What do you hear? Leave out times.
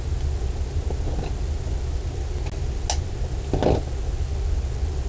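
Ribbon being handled and cut with scissors.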